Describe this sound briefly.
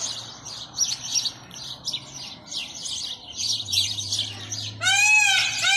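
Small birds chirping over and over.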